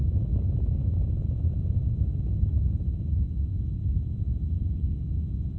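News helicopter's rotor and engine noise heard from inside the cabin: a steady low rumble, with one short click near the end.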